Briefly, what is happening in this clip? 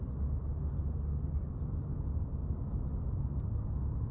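Steady low outdoor rumble.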